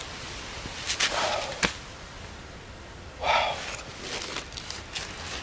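A person shifting and settling back in a folding camp chair: rustling, two short breathy puffs about one and a half and three and a half seconds in, and a few light clicks.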